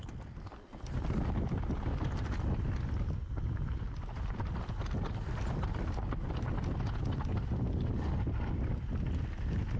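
Mountain bike riding down a rough trail: tyres rolling over stones and the bike rattling in quick irregular clatters, with wind buffeting the microphone. The noise dips briefly about a second in.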